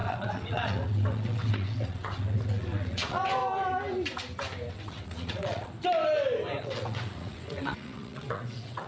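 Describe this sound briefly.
Table tennis ball knocking back and forth between rubber paddles and the table in a rally, a run of sharp clicks, over voices and a low steady hum.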